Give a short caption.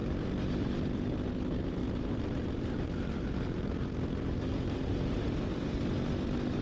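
Racing kart engine running hard, its pitch rising and falling as it works through corners.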